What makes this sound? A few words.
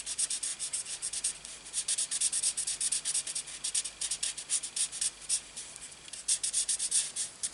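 marker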